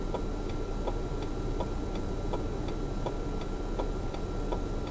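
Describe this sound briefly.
Steady, evenly spaced ticking over a constant electrical hum.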